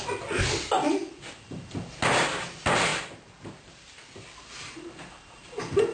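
Short breathy puffs and splutters of air blown through mouths full of dry breadcrumbs, failed attempts to whistle. The two loudest puffs come about two seconds in, less than a second apart.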